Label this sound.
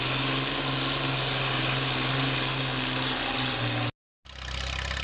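tractor engine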